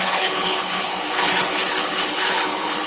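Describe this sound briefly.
Small electric motor running steadily: a constant whir with a steady hum under it, unchanging throughout.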